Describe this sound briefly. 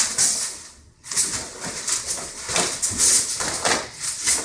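Pair of wooden tonfa whooshing through the air, with the karate gi snapping and bare feet shifting on the mats, during a kata.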